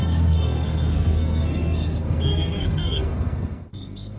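Road traffic in a jam: a loud, steady low engine rumble with car horns sounding, strongest between about two and a half and three seconds in. The traffic noise drops away suddenly about four seconds in.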